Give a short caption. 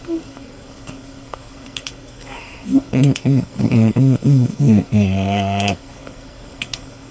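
Computer mouse and keyboard clicks.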